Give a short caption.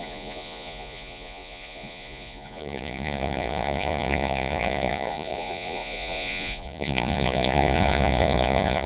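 Scuba diver breathing through a regulator underwater.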